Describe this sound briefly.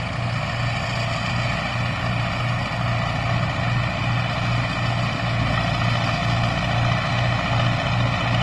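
MTZ-80 tractor's four-cylinder diesel engine running steadily under load while driving a PTO-powered Perugini TT-220 mower through grass. The sound grows gradually louder as the tractor comes closer.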